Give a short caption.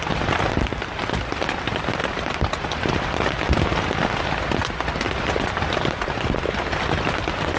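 Heavy rain falling on a tent, heard from inside: a dense, steady hiss with many sharp individual drop hits.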